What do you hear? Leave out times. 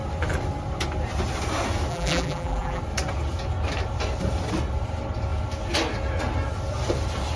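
Steady machine hum of a bakery oven and its equipment, with irregular metallic clanks and scrapes as metal baking trays of bread are slid in and out of the oven and knocked about.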